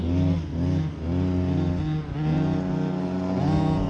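Home-made RC buggy's two-stroke grass-strimmer engine revving up and down as it is driven, its pitch rising and falling several times with the throttle, held high for about a second in the middle.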